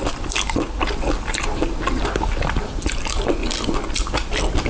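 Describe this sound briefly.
Close-miked mukbang eating: steady wet chewing and lip smacking made of many small clicks.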